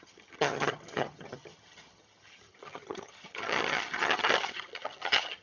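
Handling noise of a plastic storage case full of metal RF connectors being put down on a wooden workbench and opened: two sharp knocks about half a second in, then a longer clatter and a click near the end.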